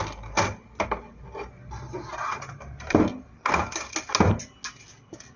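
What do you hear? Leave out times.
The plastic housing of a Prestige induction cooktop being handled and taken apart: irregular clicks, knocks and clatter as the unit is turned over and its casing opened.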